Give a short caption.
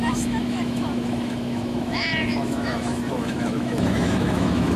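Motorboat outboard engines running.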